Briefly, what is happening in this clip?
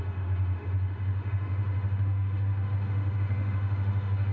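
Norfolk Southern diesel freight locomotive approaching.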